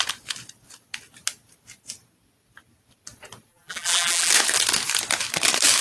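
Clear plastic bags of diamond painting drills crinkling as they are handled: a few light crackles, a short near-silent pause, then steady dense crinkling from about four seconds in.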